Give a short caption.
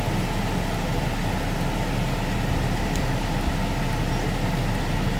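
Steady low engine rumble with a constant hum, unchanging throughout.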